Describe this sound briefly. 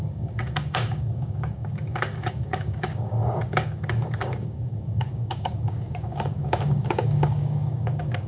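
Scattered plastic clicks and taps as the bottom access cover of an HP Pavilion Entertainment PC laptop is worked loose and lifted off by hand. A steady low hum runs underneath.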